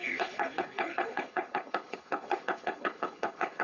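A fast, even series of sharp wooden-sounding knocks, about five a second, starting about half a second in and keeping a steady rhythm.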